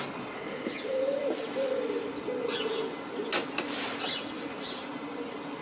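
Breville espresso machine running while it makes a coffee: a low hum that wavers in pitch, then settles into a steadier tone, with a sharp click about three and a half seconds in.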